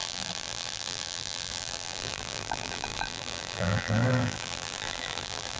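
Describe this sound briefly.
Steady sizzle of sauce bubbling in a hot pan on the stove.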